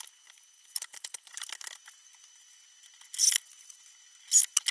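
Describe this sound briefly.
Handling noises as small cabinet doors are fitted into their frame.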